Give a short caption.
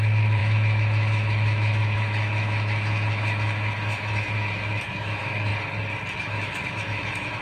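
JEE window exhaust fan's small electric motor running with a loud, steady low hum and airflow hiss, on a really cold start with bearings that probably just need oiling.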